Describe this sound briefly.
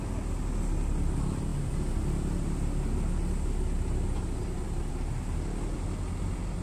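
Coach bus (Laksana SR2 HD Prime body) with its diesel engine running as it pulls away: a deep, steady rumble.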